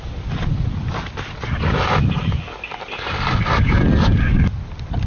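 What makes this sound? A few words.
wind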